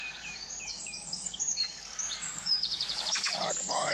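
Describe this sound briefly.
Several songbirds singing together.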